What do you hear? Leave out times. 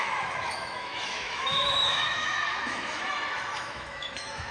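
Volleyball rally in a large gym: the ball being served and hit, sneakers squeaking on the hardwood court, and players and spectators shouting and cheering, with the sound echoing in the hall.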